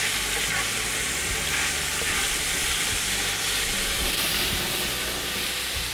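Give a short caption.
Diced smoked pork belly hitting hot oil in a cast-iron Dutch oven and sizzling steadily as its fat renders, stirred with a wooden spatula.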